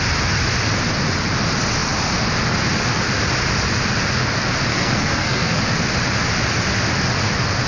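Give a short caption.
Steady rush of wind over a camera mounted outside an Aeroprakt A22 light aircraft in flight, with the low drone of its engine and propeller underneath. It stays even throughout, with no changes in power.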